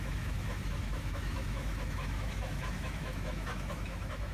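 Dog panting over a steady low background rumble.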